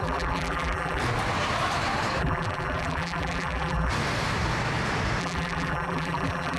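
Steady city street traffic noise, a low rumble of passing cars, with a brief low thump about two and a half seconds in.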